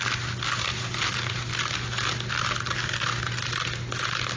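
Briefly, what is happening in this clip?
Hands squeezing and scrunching soap-soaked sponges in thick dish-soap suds.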